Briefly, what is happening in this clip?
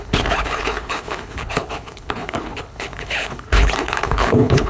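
Cloth rustling and rubbing as trouser legs are pulled down over leather Chelsea boots, with irregular shuffling and a few dull thumps of the boots on a rug-covered floor.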